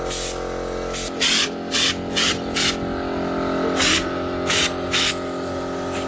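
Compressed-air undercoating spray gun, with a can of Bully Liner rubber coating screwed on, hissing in about eight short bursts as the trigger is pulled and released. A running air compressor keeps up a steady hum underneath.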